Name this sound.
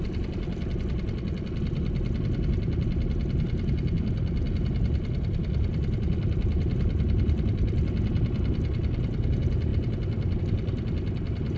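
fishing gear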